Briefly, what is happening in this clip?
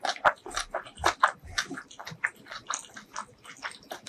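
Close-miked chewing and wet mouth sounds of a person eating rice and fried fish: many small, irregular smacks and clicks.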